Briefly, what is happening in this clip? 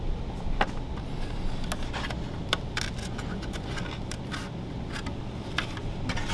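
Scattered light clicks and taps as a steel backing ring is pressed and seated onto a clear plastic blower housing on a metal workbench.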